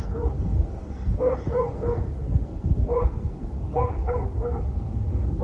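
A dog barking: short barks in small clusters of two or three, about six or eight in all.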